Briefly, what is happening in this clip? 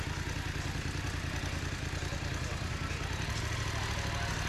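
BMW F900R's parallel-twin engine running at low revs as the bike rolls at walking pace, a steady low throb from the exhaust.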